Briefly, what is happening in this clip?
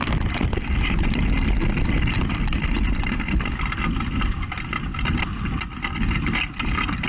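Wind buffeting the microphone and water rushing and splashing along the hulls of a Hobie Cat 16 catamaran under sail, with many small splashes and spray hits.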